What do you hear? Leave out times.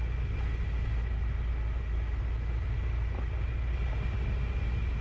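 Triumph Tiger 1200's three-cylinder engine running as the motorcycle rides along, with heavy wind rumble on a bike-mounted camera and a steady high whine.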